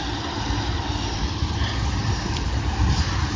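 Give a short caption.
Combine harvester running as it cuts oilseed rape, a steady drone with a slightly wavering whine, heard across the field. Wind buffets the phone microphone in low thumps, and dry stubble rustles underfoot.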